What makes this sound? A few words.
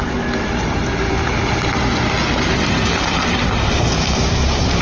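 car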